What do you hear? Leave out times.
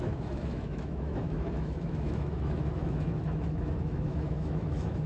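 Vintage A-type electric tram heard from inside the car while running: a steady, loud low rumble of steel wheels on the rails and the traction motors.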